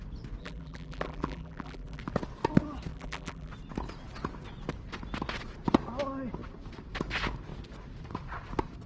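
Tennis rally on a clay court: sharp racket strikes on the ball and ball bounces, with the players' shoes scuffing on the clay between shots.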